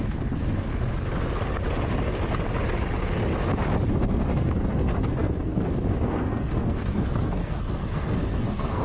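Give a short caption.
Wind buffeting the microphone of a mountain bike speeding downhill, mixed with the tyres rumbling over loose, rocky dirt and occasional sharp knocks and rattles from the bike.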